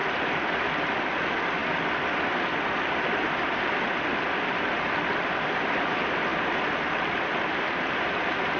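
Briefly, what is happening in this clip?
River water spilling over a low weir and running through shallow rapids: a steady, unbroken rush.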